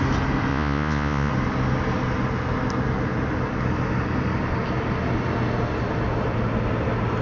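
A motor running steadily: a low, even hum with a haze of outdoor noise over it.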